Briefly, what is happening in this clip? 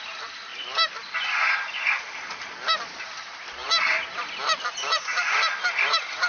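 Geese honking.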